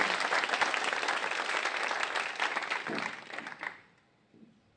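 Audience applauding, the clapping tailing off and stopping about four seconds in.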